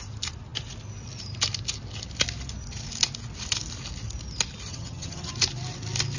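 Dry, papery garlic skins crackling and tearing as a garlic bulb is broken apart and peeled by hand, in irregular sharp crackles.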